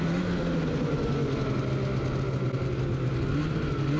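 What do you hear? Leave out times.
Snowmobile engine running at high revs, around 8000 rpm.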